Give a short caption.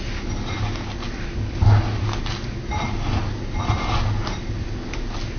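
A hand squeezing and kneading crumbly corn-flour dough in a bowl, making faint, irregular squishing and crumbling.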